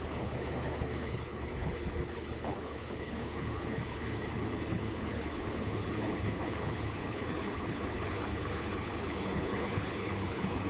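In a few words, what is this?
passenger train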